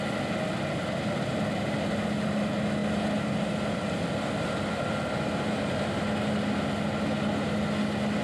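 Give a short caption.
CLAAS Lexion 8600 TerraTrac combine harvesting soybeans, its 12.8-litre MAN D26 diesel and threshing machinery running steadily under load, with a constant low hum.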